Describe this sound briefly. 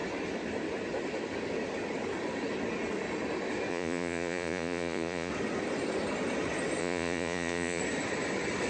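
Norfolk Southern mixed freight train's cars rolling past: a steady loud rolling noise of steel wheels on the rails.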